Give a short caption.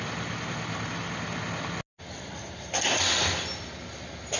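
Kobelco SK200 hydraulic excavator's diesel engine running under load while the machine digs and dumps soil.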